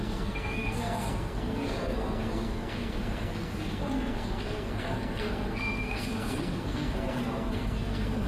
cologne, poll, rolshover str., baumarkt
mittags im baumarkt, das kassenpiepsen, werbebotschaften mittels kleinstmonitoren, hintergrundsmusiken, fachtalk und farbanrührung mit spezial maschine
soundmap nrw - social ambiences - sound in public spaces - in & outdoor nearfield recordings